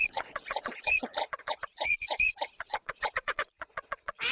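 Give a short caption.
A mixed chorus of Eurasian teal and northern shoveler calls, played as a duck-hunting lure.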